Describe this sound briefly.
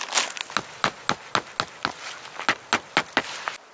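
Dry leaf litter and a plastic tarp crinkling as a stick peg is pushed into the ground.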